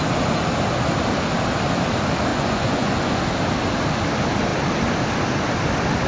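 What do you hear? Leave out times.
Floodwater rushing in a swollen, muddy stream.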